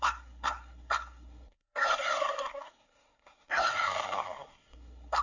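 Tom turkeys gobbling: a quick run of short, sharp calls, then two longer wavering gobbles of about a second each, then short calls again near the end.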